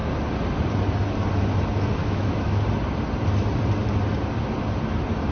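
Electric arc welding on a steel lid: the arc struck in two short runs of about a second each, the welding machine's hum rising during them, over a steady mechanical hum.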